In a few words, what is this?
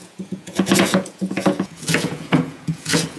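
plastic bag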